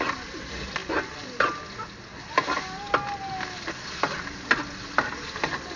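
Chopped peppers and tomatoes sizzling as they sauté in hot oil in a metal wok, while a metal spatula stirs them and clinks and scrapes against the pan about every half second, irregularly.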